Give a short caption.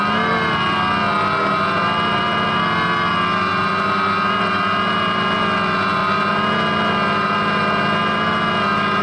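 DJI Phantom quadcopter's motors and propellers running in flight, heard up close from the camera it carries: a steady whine of several tones that wavers slightly in pitch as the rotor speeds shift.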